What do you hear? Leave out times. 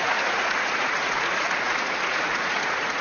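Audience applauding.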